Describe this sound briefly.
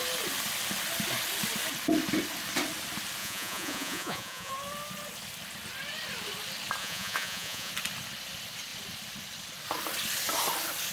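Cauliflower and tomato sizzling in oil in an aluminium kadai while a steel ladle stirs, with a few sharp knocks of the ladle against the pan.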